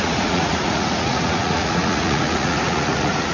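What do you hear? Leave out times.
The Animas River rushing.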